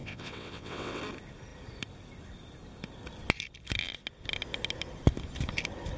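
Boots on a rocky mountain trail: footsteps scraping and clicking on stones and grit, uneven and irregular.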